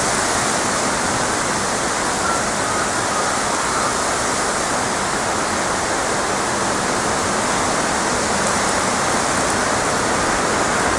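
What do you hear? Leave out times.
Heavy rain pouring steadily through trees and onto grass.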